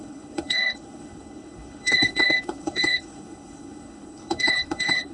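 Control panel of an Effekta AX M2 hybrid inverter beeping as its arrow buttons are pressed: each press gives a faint click and then a short, high beep. There are about seven beeps, most in quick runs of three, as the settings are stepped through.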